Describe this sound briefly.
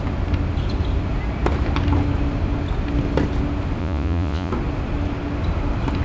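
Tennis rally on a hard court.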